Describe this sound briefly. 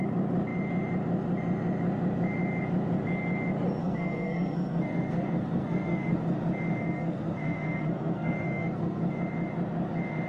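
Reversing beeper and diesel engine sound from a radio-controlled model truck's sound module.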